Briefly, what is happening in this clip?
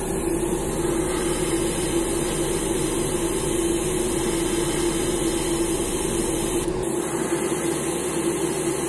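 Airbrush spraying paint onto a jerkbait: a steady hiss of air over a constant motor hum.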